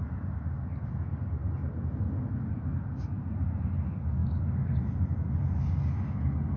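Steady low rumble of distant traffic, with a faint, rapidly pulsing high-pitched buzz over it.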